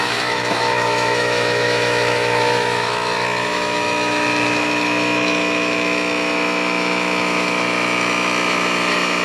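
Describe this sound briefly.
Capsule coffee machine's pump running steadily as it brews coffee into a mug, a loud, even buzzing hum.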